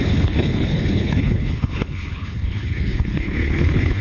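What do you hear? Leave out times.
Motocross motorcycle engine at high revs, repeatedly backing off and revving up again.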